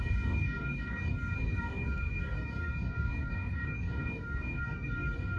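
Railroad crossing warning bell ringing steadily over the low rumble of freight cars rolling by on the mainline.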